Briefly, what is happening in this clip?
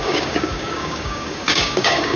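Metal spoon stirring chicken and vegetables in a metal pot, scraping and knocking irregularly against the pot's sides, with a soft frying sizzle underneath.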